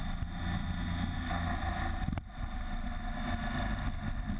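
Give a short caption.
BMW K75's three-cylinder engine running under way, its pitch slowly rising and falling with speed, mixed with heavy wind rush on the windshield-mounted camera.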